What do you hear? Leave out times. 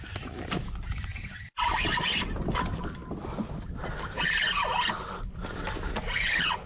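Wind rumbling on the microphone and water sloshing around a small boat.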